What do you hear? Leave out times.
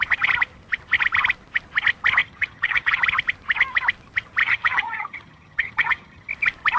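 Common quail calls, a recorded lure to draw in male quail.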